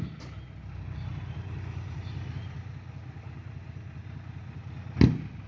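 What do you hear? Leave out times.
Diesel engine running steadily with a low, even rumble, broken by a few sharp knocks.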